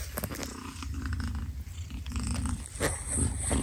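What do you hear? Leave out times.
Mother cat purring: a low, continuous purr that pulses in and out, with a few small clicks.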